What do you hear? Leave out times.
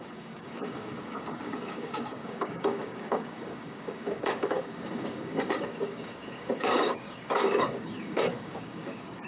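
Homemade mitre-gear crank on a drill press table's height adjustment clicking and clanking as it is turned by hand: irregular metallic clicks.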